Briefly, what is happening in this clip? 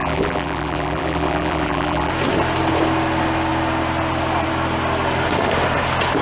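Jeep engine running low and steady at crawling speed on a rock ledge.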